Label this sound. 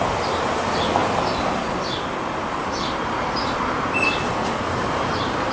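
birds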